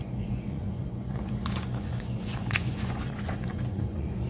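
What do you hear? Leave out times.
Glossy paper brochure pages being handled and turned, rustling a few times.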